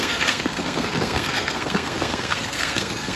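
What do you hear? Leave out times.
Coffee bush branches and leaves rustling and crackling densely as pickers strip ripe cherries by hand, the cherries dropping onto tarps below.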